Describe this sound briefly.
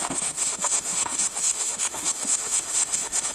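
Masala papad being dry-roasted on a tawa, pressed and rubbed around the pan with a folded cloth.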